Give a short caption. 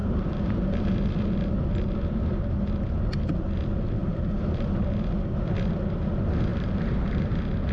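Steady low rumble of wind on the microphone and tyre noise from a bicycle on the move.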